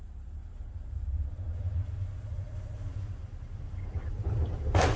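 A Jeep's engine rumbling low as it drives up to a wall of stacked snow blocks, then a sudden loud crunch about four and a half seconds in as its front end rams through the blocks.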